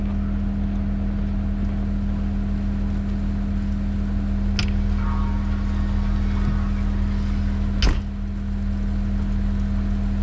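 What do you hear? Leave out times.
John Deere 325G compact track loader's diesel engine idling steadily.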